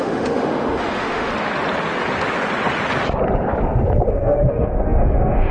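Rushing water of a rocky trout stream, a steady hiss, which about three seconds in turns dull and muffled as it is heard from underwater, with irregular low knocks and gurgles from the water moving against the microphone.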